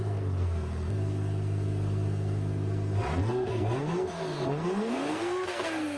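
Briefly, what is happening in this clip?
Toyota 1JZ-GTE twin-turbo inline-six cold-starting.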